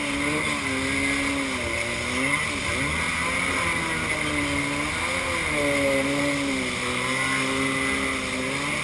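Kawasaki X2 jet ski's two-stroke engine running under way, its pitch dipping and climbing several times as the throttle is eased and opened, over a steady hiss of spray and wind.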